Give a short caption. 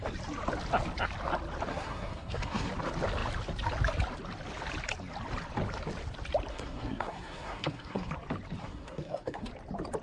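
Kayak paddle strokes dipping into calm water, with irregular splashes and drips off the blades over a steady low wind rumble on the microphone.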